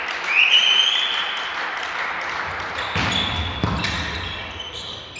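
Indoor volleyball hall: crowd noise with short high squeaks early on, then two thuds of the volleyball about three and four seconds in.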